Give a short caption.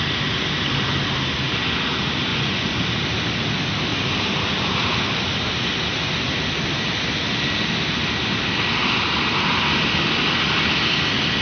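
Steady hum of downtown traffic and city noise.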